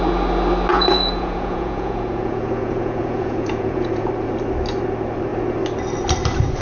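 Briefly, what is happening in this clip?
Silicone spatula pressing and scraping thick orange pastry cream through a fine metal mesh sieve into a glass bowl: a long run of quick soft scrapes and taps.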